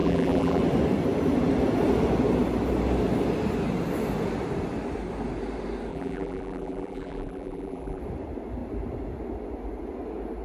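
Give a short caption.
Milan Metro Line 1 train pulling out of the station: its electric traction motors whine, rising in pitch as it accelerates, over the rumble of the wheels on the rails. The sound fades as the train runs off into the tunnel.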